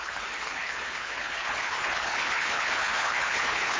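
A lecture-hall audience applauding, the clapping growing louder toward its peak about three seconds in.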